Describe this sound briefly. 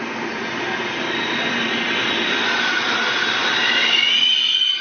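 Vivalto double-deck passenger train rolling past close by, its wheels squealing in several high tones.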